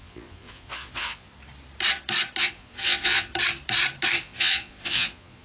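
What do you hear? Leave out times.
Putty knife scraping and spreading paint across a painted wooden drawer front in quick repeated strokes.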